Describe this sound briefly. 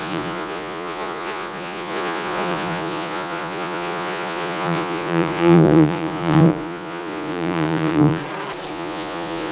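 Honeybees buzzing around flowers.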